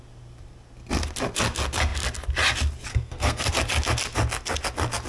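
A knife sawing through a crusty baguette on a wooden cutting board, in rapid back-and-forth strokes that start about a second in.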